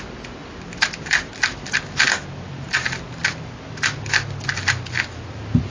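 Sharp plastic clacks of a Valk 2 M magnetic 2x2 speed cube's layers being turned quickly through an algorithm, in short rapid clusters of clicks, with a soft low thump near the end.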